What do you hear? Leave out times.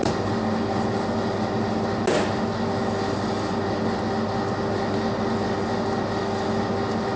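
A steady machine hum holding several constant pitches.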